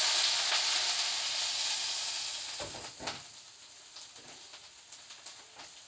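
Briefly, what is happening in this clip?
Omelette eggs sizzling in a hot frying pan, with a spatula scraping and tapping against the pan.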